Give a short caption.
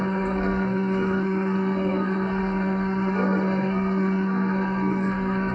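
Hydraulic surface grinder running with its grinding wheel spinning: a steady motor hum that holds the same pitch throughout.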